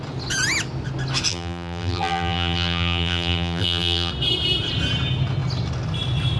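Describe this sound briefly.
Pet budgerigars chirping and warbling in a cage.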